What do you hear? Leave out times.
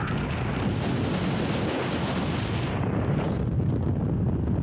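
Wind buffeting the microphone.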